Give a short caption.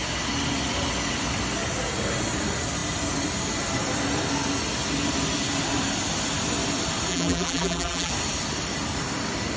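Steady machinery noise of a running earphone and data cable extrusion line: an even hiss with a low hum.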